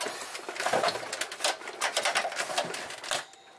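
Irregular clicks and knocks of hands handling parts and cables inside an open desktop computer case, the sharpest about three seconds in.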